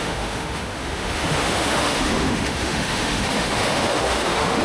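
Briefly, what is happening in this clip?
Small waves washing and breaking against the rocks of a jetty, with wind noise on the microphone; the surf swells and ebbs several times.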